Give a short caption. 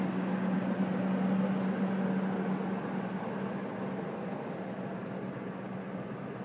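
Ford pickup's engine idling with the hood open.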